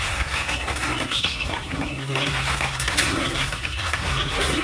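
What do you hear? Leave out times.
Fifteen-day-old chicks peeping: many short high chirps overlapping continuously, with a few lower, throatier calls now and then.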